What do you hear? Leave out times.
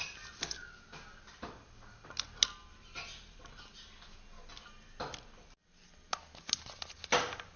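A knife and guava pieces clinking and knocking on stainless steel plates while guava slices are cut and their cores dropped into a plate. Irregular light clinks.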